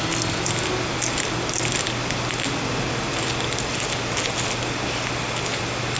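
Blue-tongued skink chewing leafy greens, with irregular crunches and clicks as it bites and works the leaves.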